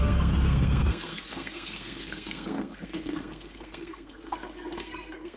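The paddock-basher car's engine rumbling, heard from inside the cab, cuts off abruptly about a second in. Then a kitchen tap runs water into a sink for a couple of seconds, followed by a few faint clicks and knocks.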